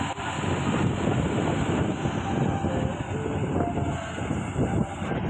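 Coal-loaded Hino FM1J truck driving past and pulling away, its diesel engine and running gear making a loud, steady noise.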